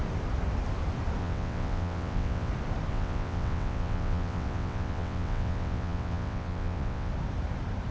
Artmaniskis, Lithuania, at ancient mound
newly discovered mound (the place where castle stood) at the Viesa river. windy day, drizzle.